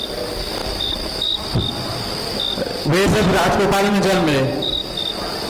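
Cricket chirping: short, high single-pitched chirps at uneven intervals through the first half, stopping while a man's voice speaks briefly in the middle, then two more chirps near the end.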